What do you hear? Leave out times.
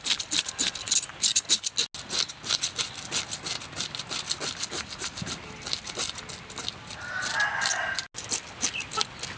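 Knife blade scraping scales off a large raw fish in rapid repeated strokes, each stroke a short rasping click.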